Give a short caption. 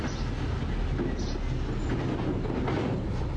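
Small crawler bulldozer at work: a steady low diesel engine rumble.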